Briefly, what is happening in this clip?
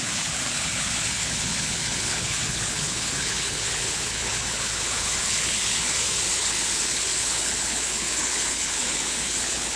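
Cutter suction dredger at work: a steady heavy engine drone under the rushing and splashing of water and dredged slurry.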